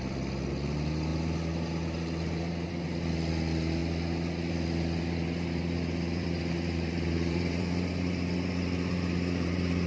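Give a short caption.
Kubota DC-105X rice combine harvester's diesel engine running steadily under load while harvesting.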